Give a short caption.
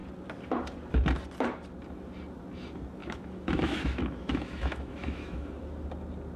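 Scattered knocks, clicks and light plastic clatter as eggs and the clear lid are handled on a MyMini electric egg cooker, over a steady low hum.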